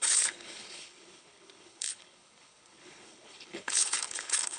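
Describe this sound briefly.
Hands handling small parts and a rag around a steel shaft of a KamAZ transfer case being assembled: scattered short rustles and light clicks.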